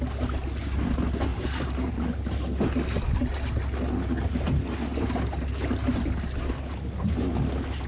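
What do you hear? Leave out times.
Wind buffeting the microphone of an action camera aboard a small boat at sea, with water slapping against the hull over a steady low rumble, and occasional sharp knocks.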